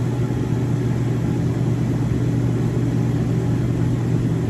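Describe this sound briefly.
Steady low machine hum that holds an even pitch and level throughout, with no distinct knocks or clicks over it.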